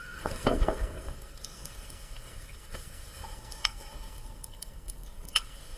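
Soft clinks and knocks of porcelain bowls and spoon as rice porridge is ladled and served, with a louder knock about half a second in and a few faint clicks later.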